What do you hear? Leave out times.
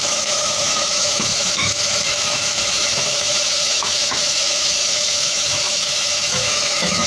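Sliced onion frying and sizzling in a stainless steel saucepan, with small clicks and scrapes as it is moved about.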